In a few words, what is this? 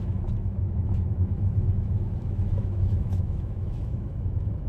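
car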